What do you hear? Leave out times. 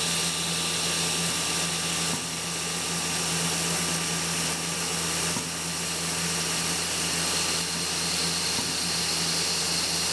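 CNC milling machine's spindle running at high speed with a tiny end mill cutting pivot holes in brass sheet: a steady high whine over a steady hiss.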